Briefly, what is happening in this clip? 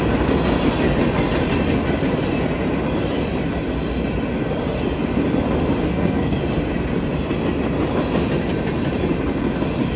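Empty CSX coal train's open hopper cars rolling past at speed.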